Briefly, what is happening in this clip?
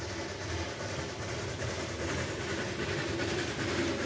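Steam locomotive hauling a train of wooden passenger coaches approaches and runs past, its wheels running on the rails.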